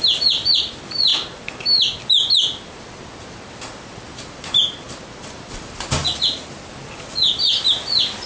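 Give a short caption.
Week-old chicks (Buff Orpingtons, a Barred Rock and a Golden Laced Wyandotte) peeping in quick runs of short, high, falling cheeps.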